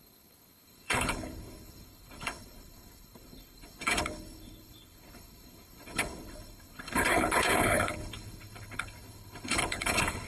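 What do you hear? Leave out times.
Wire-mesh peanut feeder, with the camera fixed to it, knocked and rattled in a run of sharp clicks and clattering clusters: blue jays landing on it and pecking at the peanuts.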